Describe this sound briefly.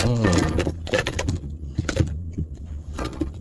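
Fishing tackle being handled in a boat.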